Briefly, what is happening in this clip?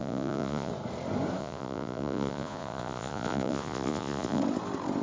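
Enduro dirt bike engines revving in uneven bursts, the pitch sweeping up and down with each blip of the throttle as the bikes pick their way over a rough, steep trail.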